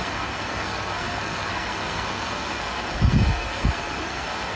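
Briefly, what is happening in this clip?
Hot air rework station blowing steadily, a hiss with a thin whine, as the failed 3V/5V power controller IC is heated off the laptop motherboard for replacement.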